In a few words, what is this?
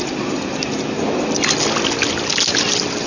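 clicking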